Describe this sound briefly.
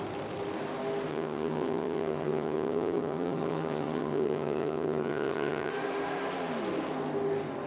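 Nitro Funny Car engines running down a drag strip on an old race broadcast.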